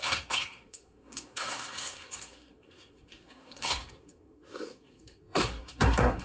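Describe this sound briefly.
Ice clattering into a metal cocktail shaker tin in scattered handfuls.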